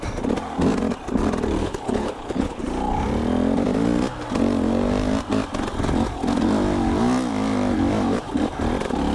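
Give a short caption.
KTM enduro dirt bike engine running under a rider on tight single track, its pitch rising and falling as the throttle is worked on and off. Frequent short knocks from the bike over the rough trail.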